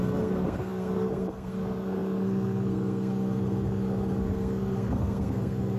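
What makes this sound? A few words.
outboard motor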